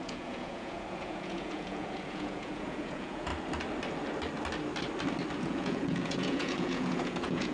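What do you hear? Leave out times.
Hornby K1 OO-gauge model steam locomotive running along the track: a steady electric-motor whirr with quick clicking of the wheels over rail joints and points.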